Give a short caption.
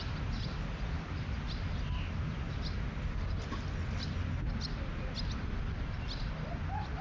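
Small birds chirping.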